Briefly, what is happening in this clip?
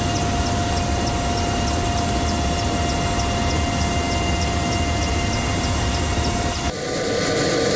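Attack helicopters' rotors and turbine engines running across several shots, opening with a quick series of unguided rockets fired from a Ka-52's wing rocket pod. The later shots carry a steady high turbine whine over the rotor noise.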